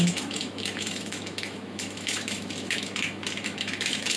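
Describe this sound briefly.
Small screws handled and turned over in the fingers, making an irregular rustling with many light clicks.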